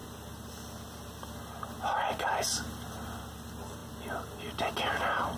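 A person whispering close to the microphone in a few short breathy bursts, about one and a half seconds in and again near the end, over a faint steady hum.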